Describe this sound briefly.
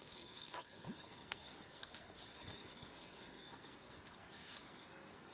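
A cast with a spinning rod.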